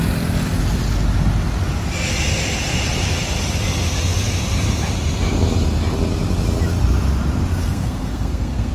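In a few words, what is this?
vehicle engine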